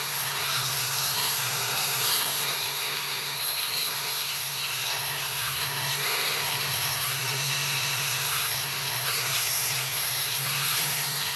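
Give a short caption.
Black+Decker angle grinder fitted with a homemade hook-and-loop sanding disc, running steadily while sanding a wooden board.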